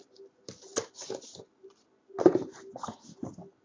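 Cardboard retail box of an Asus PadFone and its packaging being handled on a table: a run of irregular knocks, scrapes and rustles, the loudest about two and a half seconds in, over a faint steady hum.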